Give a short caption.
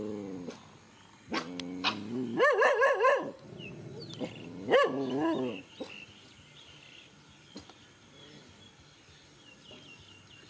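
Dogs growling in a tense face-off.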